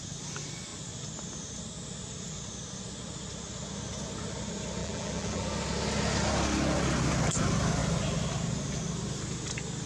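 A motor vehicle passing by. It grows louder over a few seconds, is loudest about six and a half to seven and a half seconds in, then fades, over a steady low engine hum.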